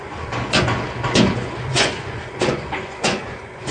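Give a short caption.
A cloth swiped and slapped against a tractor's bodywork while it is being cleaned.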